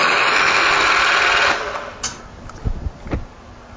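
Milling machine spindle running with an end mill, a steady mechanical whir that cuts off about one and a half seconds in. After it stops come a sharp click and two dull knocks as the hex collet block is handled in the vise.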